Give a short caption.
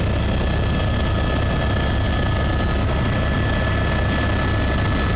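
Helicopter in flight heard from inside its cabin: a loud, steady rotor and engine din with a steady high-pitched whine over it.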